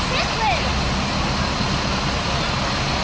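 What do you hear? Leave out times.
Steady low rumble of road traffic.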